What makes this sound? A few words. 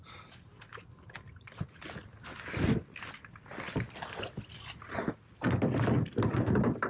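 gear handling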